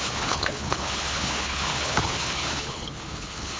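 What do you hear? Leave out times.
Concrete pump hose pouring concrete into a footing trench: a steady hissing rush with a few sharp clicks.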